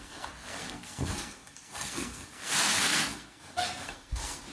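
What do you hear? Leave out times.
A rolled rug being pulled out of a long cardboard box and dragged across a laminate floor: several swells of scraping and rustling, with a few dull thumps between them.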